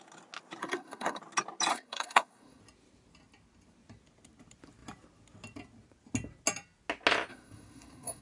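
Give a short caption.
Vintage brass blowlamp burning steadily with an even rushing noise.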